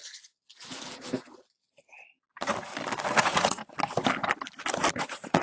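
Crinkling and tearing of the packaging on a retail box of hockey cards as it is handled and opened: a short rustle about half a second in, then a run of quick crackly crinkling from about halfway through.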